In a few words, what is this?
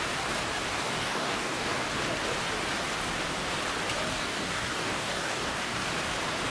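rain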